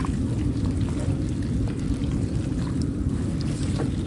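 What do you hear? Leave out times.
Water pouring and dripping off a fine-mesh gill net packed with tamban sardines as it is hauled in over a boat's side, with scattered faint ticks and patters, over a steady low motor rumble.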